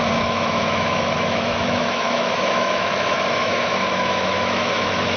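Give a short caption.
New Holland T8.360's FPT Cursor 9 six-cylinder diesel engine running steadily under load while pulling a reversible plough.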